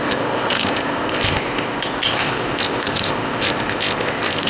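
Torque wrench ratcheting in short, irregular runs of clicks as cam plate screws are tightened to 120 inch-pounds.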